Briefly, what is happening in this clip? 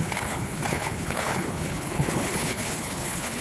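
Indoor fountain's water jets splashing back into a shallow pool, a steady rush of falling water, with a murmur of people's voices under it.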